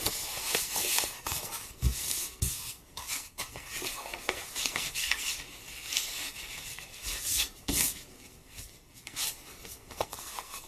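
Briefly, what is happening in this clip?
Scissors cutting through thin plastic sheeting from a paddling pool, with the sheet crinkling and rustling as it is handled, and small clicks throughout.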